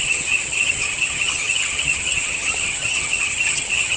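Insects calling in the creekside vegetation: a steady, high-pitched buzz with a second insect chirping in regular pulses about four times a second.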